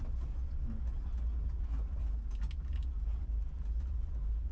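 Volkswagen Type 2 bus's air-cooled flat-four engine running as the bus drives slowly over a rough grass and dirt track, heard from inside the cab as a steady low rumble. A few short knocks come around the middle.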